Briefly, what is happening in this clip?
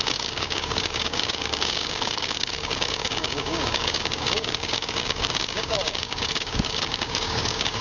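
Motorcycle engine running steadily at low revs while the bike creeps over loose, rocky dirt, with crackling noise over it.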